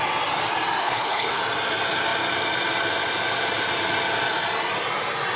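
Steady rushing hiss of a jeweler's torch flame heating a wired billet of 18k gold and sterling silver toward liquid-phase fusion. Near the end it swells briefly, then drops in pitch and falls away as the flame is taken off.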